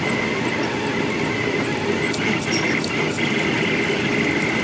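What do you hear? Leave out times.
Delta Rostock 3D printer running a fast print, its stepper motors driving the effector in quick moves.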